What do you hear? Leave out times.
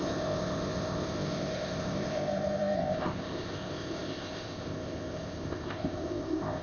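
Komatsu PC200LC hydraulic excavator's diesel engine running steadily as it digs and swings, its pitch shifting a few times under the working load. It is broken by several sharp clanks from the machine.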